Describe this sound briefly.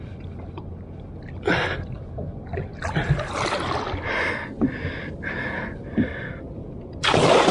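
A large tarpon thrashing at the surface beside the boat: irregular bursts of splashing.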